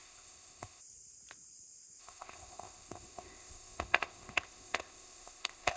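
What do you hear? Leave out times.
Scattered sharp clinks and knocks of a spoon against a metal pan and an enamel colander as whole eggplants are lifted into a pan of water.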